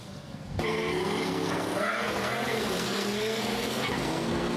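Engine of the 1000-horsepower Lada Niva drag car running hard with its tyres squealing and spinning. It comes in loud under a second in, and its pitch slowly climbs.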